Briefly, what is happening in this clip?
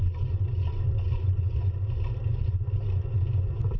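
Steady heavy wind rumble and road vibration on a handlebar-mounted GoPro while riding a bicycle through traffic.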